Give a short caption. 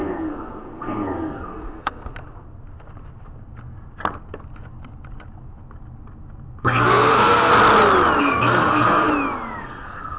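Vacuum cleaner motor switched off, its whine falling in pitch as it winds down.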